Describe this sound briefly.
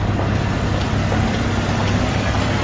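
Steady road traffic noise with a low engine rumble underneath, and a few light clicks.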